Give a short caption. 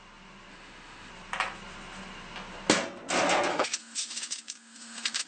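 A thin aluminum fuel-tank panel being handled and set into a wooden bending fixture: scattered clinks, taps and knocks of sheet metal against wood and steel.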